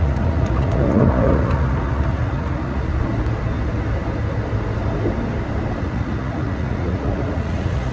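Steady low rumble of a car driving along a road, with a brief louder swell about a second in.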